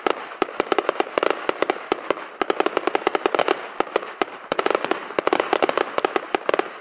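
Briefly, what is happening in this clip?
Fireworks display of aerial bursts going off in rapid succession.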